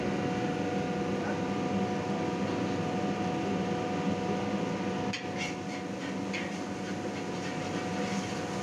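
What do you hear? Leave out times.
Metal spatula and ladle scraping and clanking against a steel wok while stir-frying noodles.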